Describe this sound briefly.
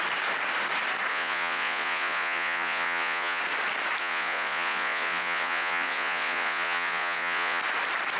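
Audience applauding, a dense, steady clapping that holds at one level without letting up.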